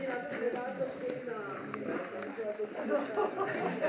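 Indistinct talk of people's voices, with no clear words.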